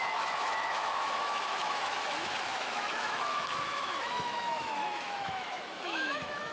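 Arena crowd applauding and cheering, a steady wash of noise with voices rising and falling through it; it fades a little near the end.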